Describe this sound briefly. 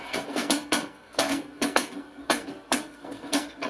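Thick aluminum jointer extension plate being fitted onto a jointer's infeed bed.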